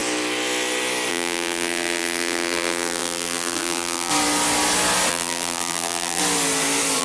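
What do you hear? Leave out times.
Two-wheel-drive Chevy pulling truck's engine run hard under load down the track.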